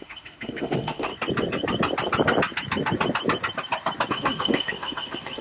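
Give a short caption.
Diesel engines of large decorated dump trucks as they drive past one after another.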